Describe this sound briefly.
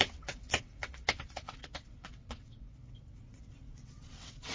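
Hands patting a ball of bulani dough flat between the palms.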